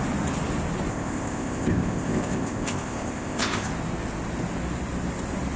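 Steady city street traffic noise on a wet road, with a few short knocks about two, three and nearly three and a half seconds in.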